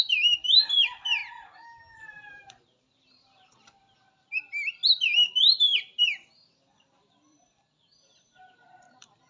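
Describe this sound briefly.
Oriental magpie-robin (kacer) singing.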